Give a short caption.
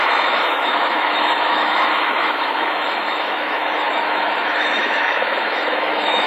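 Aircraft engine noise.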